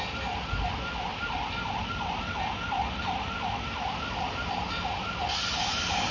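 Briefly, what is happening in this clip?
A bus's reversing warning chirper.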